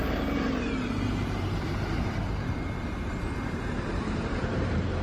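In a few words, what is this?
road traffic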